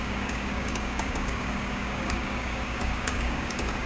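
Typing on a computer keyboard: faint, irregular keystroke clicks, bunching up near the end, over a steady low hum.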